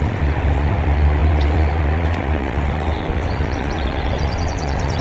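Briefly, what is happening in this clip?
Wild birds chirping and calling in scattered short phrases over a low rumble of road traffic.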